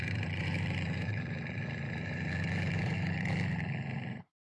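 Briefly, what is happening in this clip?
Ocelot vocalising.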